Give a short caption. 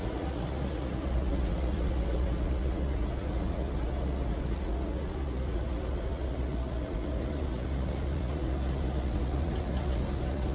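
Scania K230UB city bus under way, heard from inside the cabin: the Scania DC9 diesel engine drones with road noise.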